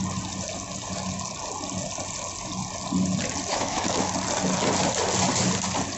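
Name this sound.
cooking pot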